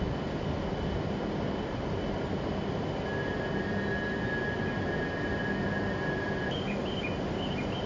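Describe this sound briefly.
Steady rush and hum of a Shinkansen station platform around standing E7/W7 series trains, with a low steady hum throughout.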